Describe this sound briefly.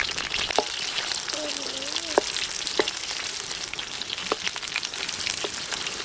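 Shrimp, squid and egg frying in hot oil in a wok: a steady, loud sizzle.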